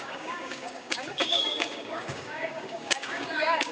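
Handball game ambience in a sports hall: scattered voices calling and chatting, sharp knocks of a ball bouncing and feet on the hall floor, and a short high steady whistle tone, likely the referee's whistle, about one and a half seconds in.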